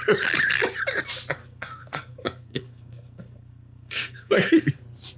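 Men's hearty laughter dying down into short, breathy gasps, with another brief burst of laughter a little over three and a half seconds in.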